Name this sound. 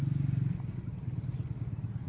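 engine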